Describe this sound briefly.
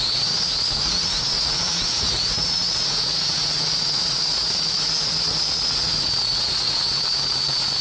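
Small quadcopter drone's motors and propellers running steadily, picked up by the drone's own camera: a high-pitched whine that wavers slightly in pitch, over a low hum and hiss.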